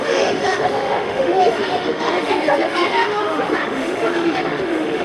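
Crowd chatter: many voices talking at once at a steady level, no single voice standing out.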